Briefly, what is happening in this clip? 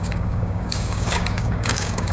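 Masking tape being peeled off card stock, a run of short scratchy rustles and crinkles of paper and tape.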